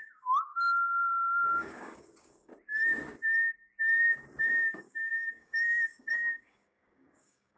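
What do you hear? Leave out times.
A person whistling.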